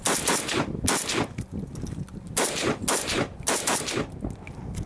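AK-pattern rifle with a drum magazine firing a quick string of shots, about eight sharp cracks in close pairs and bunches over the first four seconds.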